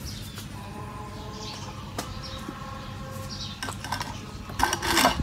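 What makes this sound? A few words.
dog eating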